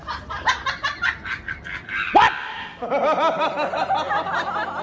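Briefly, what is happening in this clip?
Laughter.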